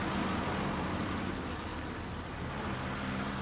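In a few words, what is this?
truck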